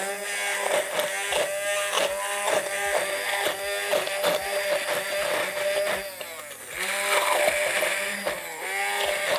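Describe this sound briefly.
Hand-held electric stick blender running in a tall beaker, pureeing a thick green mixture. It eases off briefly a few times as it is lifted and moved.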